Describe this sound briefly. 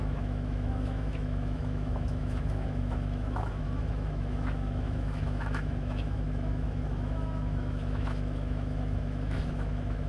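A steady low machine hum that holds unchanged throughout, with scattered light ticks and taps over it.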